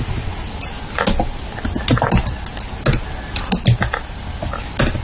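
Typing on a computer keyboard: scattered, irregular keystrokes with short pauses between them.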